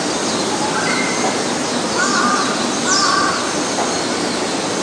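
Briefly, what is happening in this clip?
Outdoor ambience beside a forest pond: a steady high-pitched chorus of calls carries through, with scattered lower bird calls and a constant background rush beneath.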